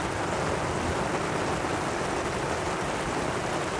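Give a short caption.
Heavy rain pouring steadily, heard from inside a hunting ground blind.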